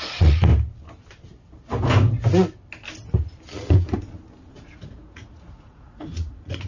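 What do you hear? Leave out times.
Angle grinder cutting into a small copper motor's metal housing; it runs steadily.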